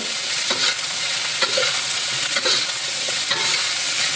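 Metal spatula scraping and turning diced vegetables and Chinese sausage around a hot wok, with a scrape roughly once a second over a steady sizzle of frying.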